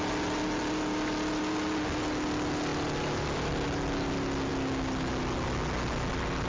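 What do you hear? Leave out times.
Stock car's V8 engine running hard at speed, heard loud from inside the cockpit over wind and road noise.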